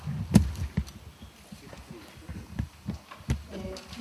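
Irregular low thumps and knocks, a cluster in the first second and scattered ones after, like handling bumps on a microphone.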